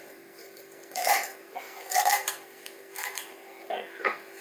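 Poultry shears cutting through a raw chicken's backbone: about five sharp snips, roughly a second apart.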